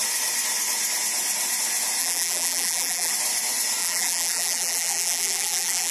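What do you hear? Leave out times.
Sawmill band saw running steadily, a constant machine drone with a loud high-pitched hiss.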